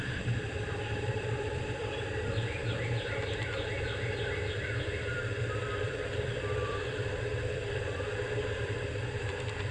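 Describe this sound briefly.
Steady low background hum.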